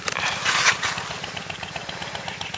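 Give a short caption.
A small engine running steadily in the background, a low even hum.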